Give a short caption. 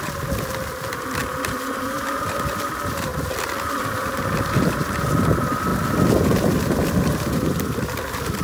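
Bajaboard GX4 electric off-road skateboard's motors whining as it rolls, the pitch wandering with speed, over the rough rumble of its tyres on a leaf-covered dirt trail.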